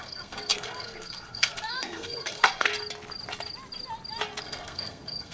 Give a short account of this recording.
Bamako - Mali, Déambulation matinale - ambiance